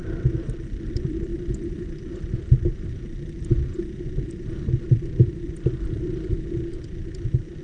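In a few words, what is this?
motor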